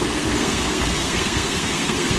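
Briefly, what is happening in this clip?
Steady rushing hiss of the pond's spraying fountain, with a fluttering low rumble of wind on the microphone.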